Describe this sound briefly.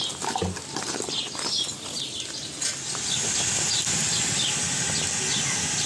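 Farmyard chickens.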